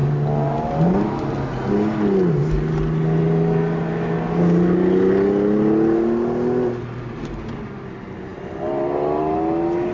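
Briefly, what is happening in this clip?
Porsche flat-six engine accelerating hard up a mountain road in repeated pulls. The pitch climbs through each gear and drops back at every upshift, with short lifts off the throttle between pulls, heard from inside the car.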